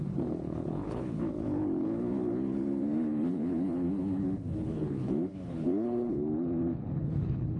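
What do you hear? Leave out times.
MX2 motocross bike engine revving hard under racing load, its pitch climbing and dropping over and over as the throttle opens and closes through corners and straights, heard from the rider's helmet.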